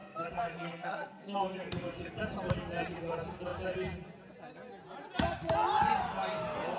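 Volleyball rally: shouting players and spectators with several sharp ball strikes, the loudest about five seconds in, followed by louder shouting from the crowd.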